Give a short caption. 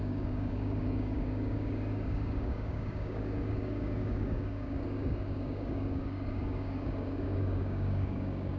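BMW R1200GS Adventure's boxer-twin engine running through a Dominator aftermarket exhaust with the dB killer removed.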